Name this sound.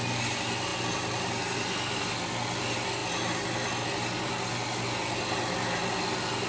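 belt sander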